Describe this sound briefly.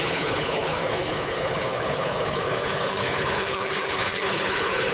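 Jakadofsky model gas turbine and main rotor of a large radio-controlled scale EC-135 helicopter running in flight, a steady turbine whine with rotor noise.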